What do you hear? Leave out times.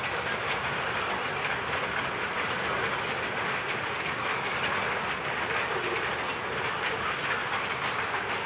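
Freight train of boxcars rolling steadily past, with continuous wheel-on-rail noise and clatter from the passing cars.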